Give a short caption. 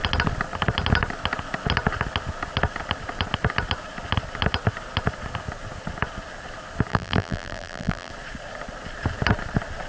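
Bicycle jolting over a bumpy dirt forest track: irregular sharp knocks and rattles from the bike and its mounted camera, over a steady noise of tyres rolling on leaves and dirt.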